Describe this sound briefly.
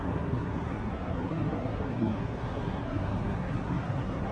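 Steady highway traffic noise of vehicles passing.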